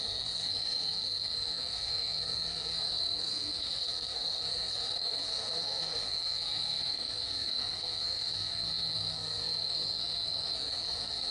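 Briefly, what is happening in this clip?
Steady chorus of crickets and other insects, an unbroken high-pitched trill.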